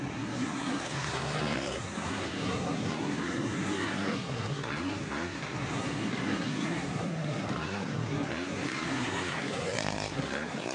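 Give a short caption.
Several motocross bikes racing together, their engines revving hard and overlapping, each pitch rising and falling as the riders work through the gears.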